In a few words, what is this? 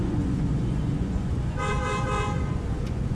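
horn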